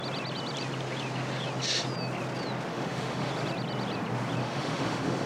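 Small birds chirping, with a quick trill of about six notes near the start and again a little past three seconds, plus short falling whistles. A brief hiss about two seconds in, and another near the end, rise over a faint steady background hum.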